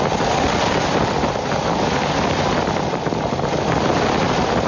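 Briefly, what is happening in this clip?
Toyota 4K four-cylinder petrol engine held at raised revs, running steadily with the whir of its belt-driven radiator fan close by. It is held up so the ignition timing can be seen advancing under the vacuum advancer.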